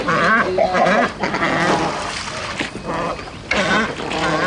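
Fishing cormorants calling: a string of short calls with wavering pitch, loudest about a second in and again near four seconds.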